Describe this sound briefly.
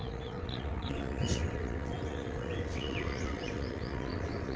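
Small birds chirping and twittering in short repeated calls over steady outdoor background noise.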